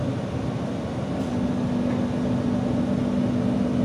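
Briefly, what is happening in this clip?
Doha Metro driverless train running along its track, heard from inside the front carriage.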